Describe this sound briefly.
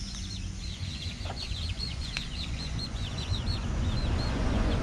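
Hen with chicks: the chicks peep in a quick run of short, high cheeps, with a few low clucks from the hen.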